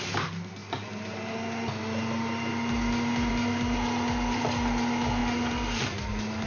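Moulinex Frutelia centrifugal juicer running with a steady motor hum. Its note dips briefly about half a second in and again near the end, and there is a single knock just before the first dip.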